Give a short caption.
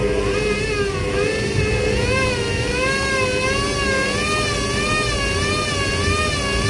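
Hoover front-loading washing machine tumbling a wet carpet.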